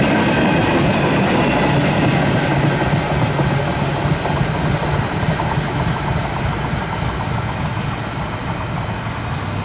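Wheels of empty freight cars rolling and rattling over the track as the tail of an accelerating CSX ballast train passes and pulls away, the last car an eight-axle depressed-center flat car. The sound slowly fades, and a low hum swells briefly near the end.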